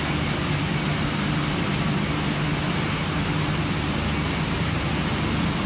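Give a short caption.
Machinery of an automatic concrete roof-tile painting line running: a steady low hum under an even noise.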